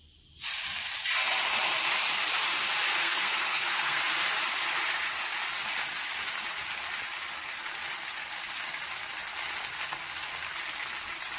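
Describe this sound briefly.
Batter for pitha (rice pancake) sizzling on a hot iron griddle.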